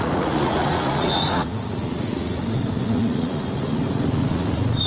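Outdoor street ambience with road traffic running steadily; about one and a half seconds in it drops abruptly to a quieter, steadier background.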